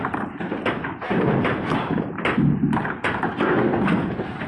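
Stone boulders knocking and thudding as they are handled and dropped out of a railway wagon onto a pile of stones, a string of irregular impacts.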